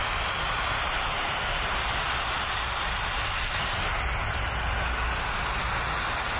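Hand pump pressure sprayer misting steadily onto a waxed, water-beaded paint panel: a continuous hiss, with a low rumble underneath.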